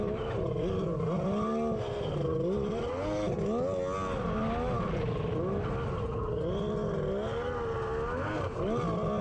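Kawasaki jet ski's two-stroke engine running hard under way, its revs rising and falling again and again as the throttle is worked through turns, over the rush of water and spray against the hull.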